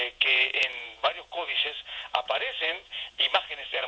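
Speech only: a man talking, his voice thin and telephone-like.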